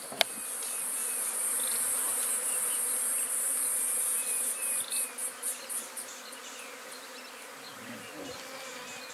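A high-pitched insect drone that swells in about half a second in, holds steady, then breaks into a run of quick pulses and stops a little past halfway. A single sharp click comes just before the drone begins.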